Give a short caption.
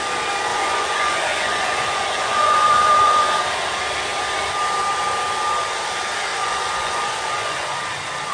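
Handheld hair dryer running steadily, drying a wet dog's coat after a bath: a rush of air with a steady high whine.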